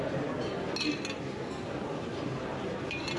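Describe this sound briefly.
Metal spoon clinking against a small steel saucepan and china plates as sauce is spooned over steaks: a scattering of light clinks over steady kitchen background noise.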